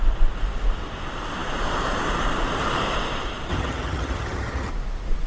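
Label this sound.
surf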